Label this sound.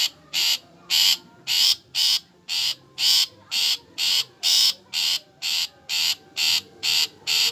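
shrike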